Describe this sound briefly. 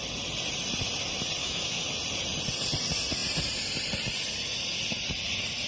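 Small oxygen-fed PMMA (acrylic) hybrid rocket motor with a converging-diverging de Laval nozzle, firing steadily: a continuous loud hissing rush of the exhaust jet.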